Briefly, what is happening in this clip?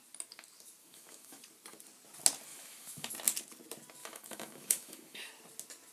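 Plastic pieces of a stickered 3x3 puzzle cube clicking and knocking as the cube is taken apart by hand and pieces are pulled out. Irregular sharp clicks.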